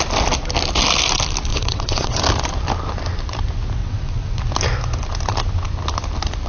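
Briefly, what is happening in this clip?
Clear plastic bags around plastic model-kit sprues crinkling as they are handled and lifted from the box.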